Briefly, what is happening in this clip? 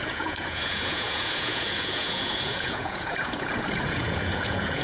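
Scuba diver breathing through a regulator underwater.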